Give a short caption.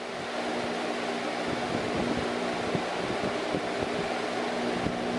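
Large metal-grilled electric fan running steadily: an even rush of air with a steady hum under it. A few brief low thumps and short dips in level come scattered through.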